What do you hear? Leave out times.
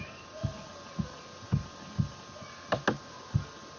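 Computer mouse clicking.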